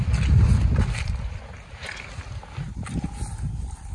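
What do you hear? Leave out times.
Footsteps of snow boots squelching and stamping through wet mud, in an uneven walking rhythm.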